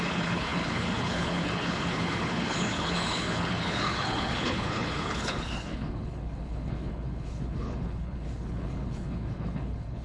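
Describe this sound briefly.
A JR West 227 series electric commuter train at a station platform, with held tones over the platform noise.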